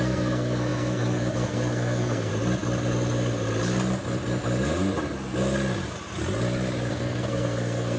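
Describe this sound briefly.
Off-road 4x4's engine running at high revs in deep mud and water, the revs dropping and climbing again several times.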